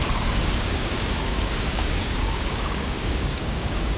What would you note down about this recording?
Afternoon in the mountains, Rode NT4+Zoom H4n